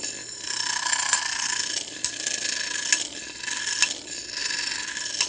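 Two Beyblade spinning tops whirring as their tips grind on the inside of a nonstick frying pan, with about five sharp clicks as the tops collide.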